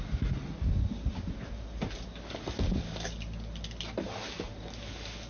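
A cardboard shipping case being handled on a table, with dull thumps and bumps, then clicks and a light scraping as a pocket knife is worked along the taped seam to slit it open.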